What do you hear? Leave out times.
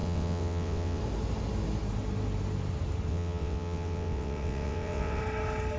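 Cessna 172S's Lycoming IO-360 four-cylinder engine and propeller running steadily at reduced power on final approach, heard from inside the cabin with wind noise.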